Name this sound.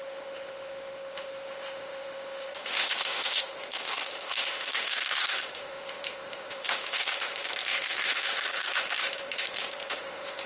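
baking paper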